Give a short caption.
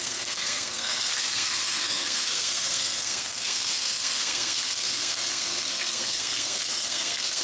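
Venison backstrap searing in hot butter in a stainless-steel skillet.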